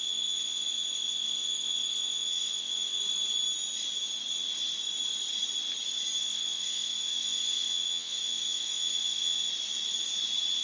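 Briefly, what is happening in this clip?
A cricket's steady, unbroken high-pitched trill.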